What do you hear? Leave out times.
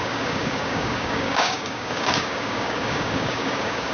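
Steady mechanical hum like a shop fan.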